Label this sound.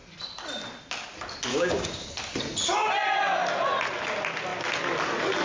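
table tennis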